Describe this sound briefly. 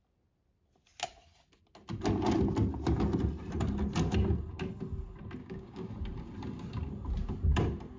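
A VHS cassette pushed into a Grundig GVP 500 video cassette player and drawn in by its loading mechanism.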